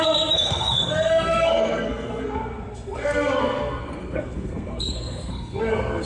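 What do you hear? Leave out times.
Basketball bouncing on a hardwood gym floor during a game, with players and spectators calling out throughout, echoing in a large hall.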